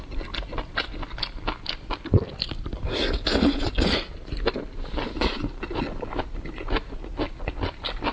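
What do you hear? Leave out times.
Close-miked eating of spicy hot pot noodles.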